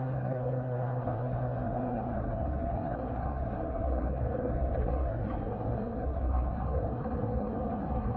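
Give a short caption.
Yamaha TD1B's 250 cc two-stroke twin racing engine under way at speed.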